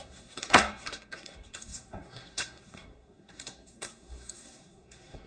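A deck of cards being shuffled and handled: scattered soft taps and flicks, the sharpest one a little under a second in, as a card is drawn and laid on a glass tabletop.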